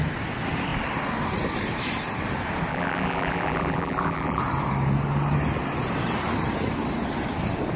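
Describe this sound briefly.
Road traffic on a snowy city street: a steady wash of car noise.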